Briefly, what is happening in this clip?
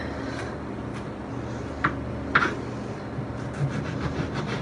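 Knife knocking on a cutting board while slicing a tomato.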